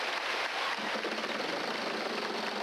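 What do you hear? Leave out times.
Wheel of Fortune prize wheel spinning, its pointer flapper clicking rapidly against the pegs around the rim.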